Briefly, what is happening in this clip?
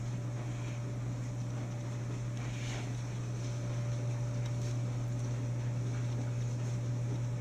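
Steady low mechanical hum with a few sharp clicks now and then.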